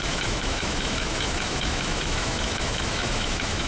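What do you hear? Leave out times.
Steady underwater noise picked up by a camera towed behind a trolling boat, with a fast, even ticking throughout.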